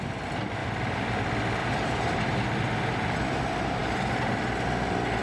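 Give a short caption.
Kobelco SK024 mini excavator's diesel engine running steadily while the hydraulics swing the machine and work the boom and bucket.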